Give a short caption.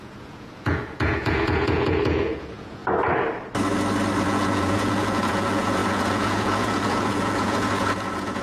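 A quick run of sharp knocks.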